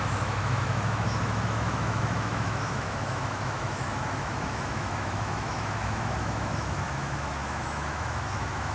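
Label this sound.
motor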